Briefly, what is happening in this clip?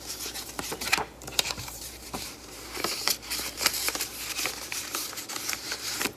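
Paper and plastic rustling and crinkling as cash and a paper budget envelope are handled in a ring binder with plastic pockets.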